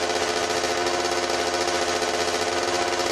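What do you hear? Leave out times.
Yamaha TZM 150's two-stroke single-cylinder engine running on the stand at a steady idle.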